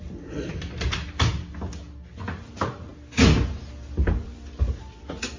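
Irregular knocks and clatter of kitchen cupboard doors, drawers and containers being handled, the loudest knock a little under three and a half seconds in.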